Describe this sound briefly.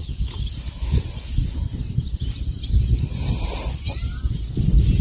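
Outdoor ambience.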